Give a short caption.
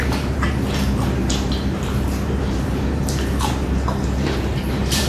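Wet eating sounds: mouths chewing and smacking while fingers squish rice mixed with dal, heard as short irregular clicks and smacks over a steady low hum.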